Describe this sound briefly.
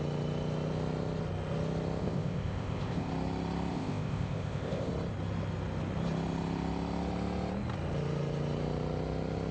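Triumph Speed Twin 900's parallel-twin engine running on the move, its pitch climbing several times as the bike accelerates and dropping back between climbs.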